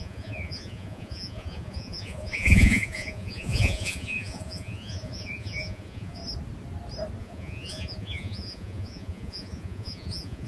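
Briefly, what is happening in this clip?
Small birds chirping.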